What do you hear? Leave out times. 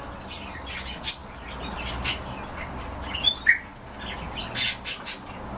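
Caged European goldfinches calling and singing.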